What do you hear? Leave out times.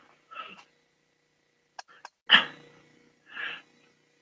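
A man's short vocal noises close to the microphone.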